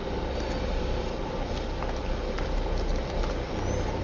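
Scattered keystrokes on a computer keyboard as text is typed, a handful of separate clicks, over a steady low hum.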